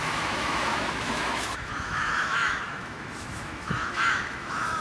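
Crows cawing: a few short, harsh calls, the first about two seconds in and the rest through the second half. A steady hiss underneath drops away after about two seconds.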